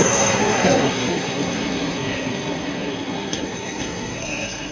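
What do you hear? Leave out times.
Electric multiple unit (Okayama depot set B14) pulling along the platform.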